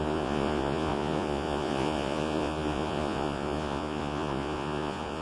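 R62A subway train rolling slowly past on the platform track: a steady rumble and wheel noise that eases a little toward the end.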